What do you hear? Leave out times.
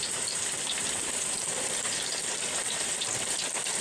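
Flour-dredged fish pieces frying in hot oil: a steady sizzle full of small crackles and pops, growing a little louder.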